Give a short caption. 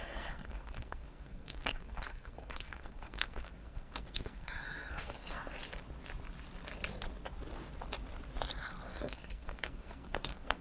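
A person biting into and chewing crispy fried chicken: a dense run of sharp crunches and crackles from the fried coating, coming in several louder clusters.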